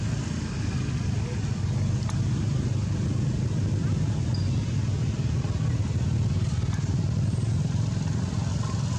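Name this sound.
vehicle engine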